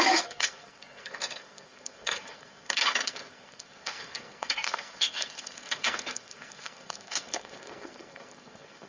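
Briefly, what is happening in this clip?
Hard objects being handled and set down: scattered light clinks and knocks.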